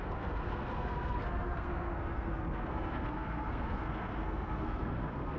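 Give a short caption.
Steady vehicle noise: a low rumble with a faint whine that drifts slowly in pitch.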